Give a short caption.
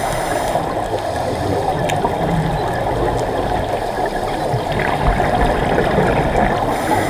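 Scuba breathing heard underwater through a camera housing: a steady watery rush.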